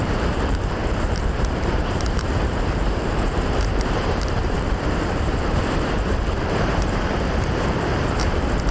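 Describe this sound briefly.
Sinner Mango Sport velomobile riding at speed on a paved path: a steady, loud rush of wind and rolling rumble through the fairing, heaviest in the low end, with scattered faint clicks and rattles.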